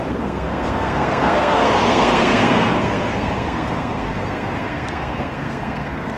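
A road vehicle driving past, its tyre and engine noise swelling to a peak about one and a half to two and a half seconds in and then fading slowly away.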